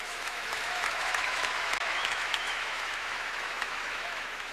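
Crowd applauding, swelling about half a second in and easing off toward the end.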